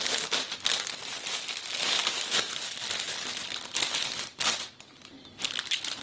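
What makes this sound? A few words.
plastic film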